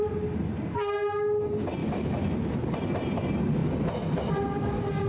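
Passenger train's horn sounding two long blasts with a short break between them, then the train rumbling and clattering over the rails as it passes close by. A fainter horn blast comes near the end.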